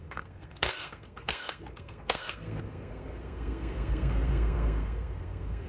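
Several sharp metallic clacks in the first couple of seconds as the cylinder-head nuts of a Kawasaki Ninja RR two-stroke engine are undone. Then a low rumbling handling noise as the aluminium cylinder head is worked loose and lifted off the cylinder.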